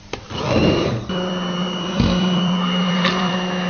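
Immersion (stick) blender running in a pot of cooked carrots and broth, puréeing them into soup: a steady motor hum with a high whine that settles in about a second in. Two short clicks are heard as the blade head knocks against the pot.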